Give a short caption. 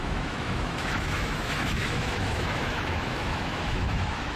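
Wind buffeting the microphone over the steady hiss of a rainy city street.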